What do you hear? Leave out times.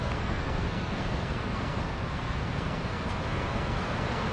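Ocean surf breaking below the bluff with wind buffeting the microphone, a steady rushing noise.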